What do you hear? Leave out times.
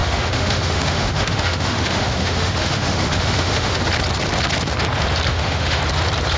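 Motorcycle riding at a steady speed: a low steady engine hum under heavy wind rush on the microphone.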